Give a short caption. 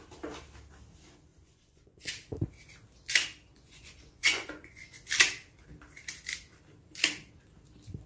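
Kitchen knife cutting and peeling a firm green fruit over a plate.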